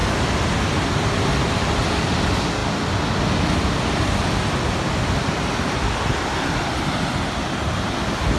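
Steady rush of sea surf breaking on rocks below, with wind buffeting the microphone.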